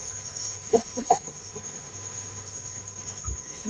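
Chickens clucking faintly: a few short clucks about a second in, then quiet.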